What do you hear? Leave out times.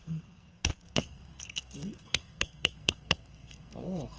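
Metal chisel tip striking and picking at rock around an embedded stone.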